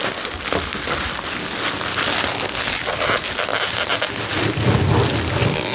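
Bubble wrap crinkling and crackling in irregular bursts as a bubble-wrapped glass lamp globe is lowered and pressed down into a cardboard shipping box.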